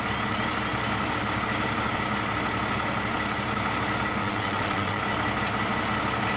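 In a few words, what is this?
fire truck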